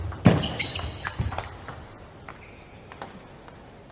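Table tennis ball clicking: a sharp hit or bounce about half a second in, a quick run of lighter bounces over the next second, then a few scattered faint clicks.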